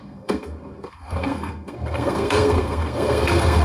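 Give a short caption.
Domestic electric sewing machine.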